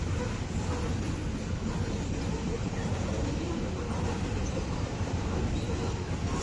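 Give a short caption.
Loaded Babaranjang coal train's wagons rolling past at speed: a steady rumble of steel wheels on rail with clacks over the rail joints and a few brief high wheel screeches.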